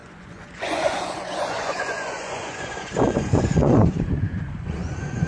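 Traxxas Slash 2WD electric RC truck's motor whining as it takes off and drives across dirt, with tyre and gravel noise. The whine starts suddenly about half a second in, fades briefly and comes back near the end, and a few loud low thumps come about halfway through.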